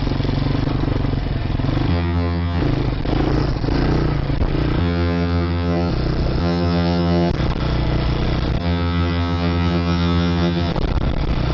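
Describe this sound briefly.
Loud dirt bike engine running as the bike rides along, its pitch shifting up and down a few times with the throttle.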